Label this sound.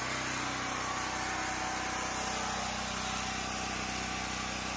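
generator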